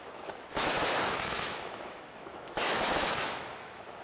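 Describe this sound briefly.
Night Terror multi-shot firework cake firing: a long run of loud shots and aerial bursts, often two or three in quick succession, each report trailing off in echo and crackle.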